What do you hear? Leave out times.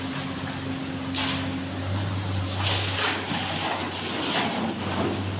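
Diesel engines of an excavator and a dump truck running steadily in a rock tunnel with a low drone, while the excavator loads muck.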